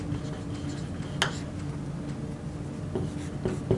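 Marker pen writing on a whiteboard: short strokes, clustered toward the end, with one sharp tap about one and a half seconds in, over a steady low hum.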